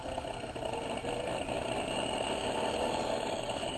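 An engine running steadily, a continuous rattling drone with a steady high whine over it.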